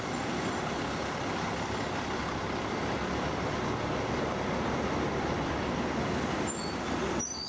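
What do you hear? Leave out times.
Train noise at a station.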